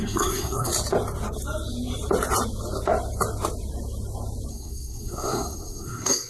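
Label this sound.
spoon stirring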